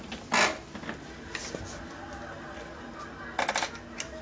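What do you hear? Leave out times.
Hard objects clinking and clattering.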